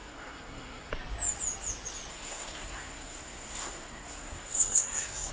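A small songbird singing faintly: a short phrase of about four high chirps stepping down in pitch, heard twice, a few seconds apart.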